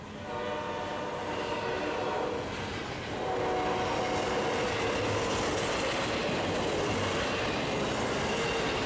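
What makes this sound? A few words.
freight train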